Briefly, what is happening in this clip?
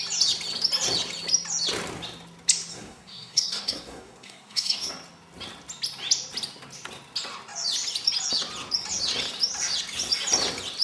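A group of caged star finches calling with many short, high chirps, overlapping almost without a break, with scattered light clicks among them.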